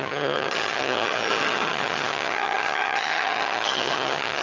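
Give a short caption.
Hockey crowd and players' voices shouting and chattering during play, with sharp clacks of sticks and puck against the ice and boards now and then.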